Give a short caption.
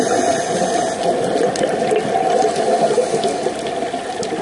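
Scuba regulator breathing heard underwater.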